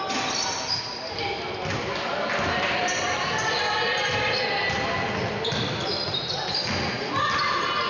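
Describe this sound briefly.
Live basketball game sound in a sports hall: the ball bouncing on the wooden court and sneakers squeaking, with shouting voices of players and spectators echoing in the hall.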